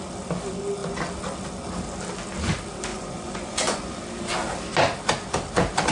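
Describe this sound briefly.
Chef's knife slicing a red onion and chopping parsley on a plastic cutting board: irregular sharp knocks, some in quick runs, with a faint steady bubbling of balsamic vinegar boiling down in a saucepan underneath.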